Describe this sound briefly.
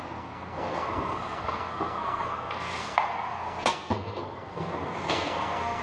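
Ice hockey play: skate blades scraping and carving on the ice, with sharp cracks of sticks and puck.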